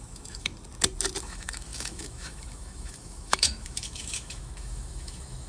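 A knife cutting into foam pipe insulation: a run of sharp crackling snaps and scrapes, loudest about a second in and again about three and a half seconds in.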